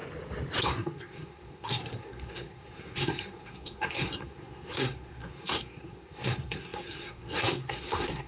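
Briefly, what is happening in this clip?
Thick glossy slime pressed and squeezed by hand in a glass bowl, giving short sharp wet pops and clicks as air pockets in it are squeezed out.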